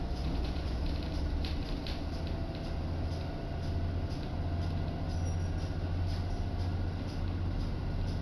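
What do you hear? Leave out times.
Inside a moving local train: a steady low running drone with clicks of the wheels passing over rail joints and track gaps.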